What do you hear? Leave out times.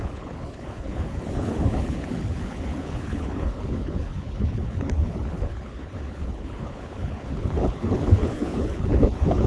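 Wind buffeting the microphone of a camera carried by a moving skier, mixed with the hiss of skis sliding over snow.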